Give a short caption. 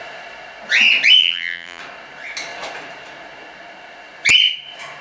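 Cockatiels giving short, sharp chirping calls, about seven in all.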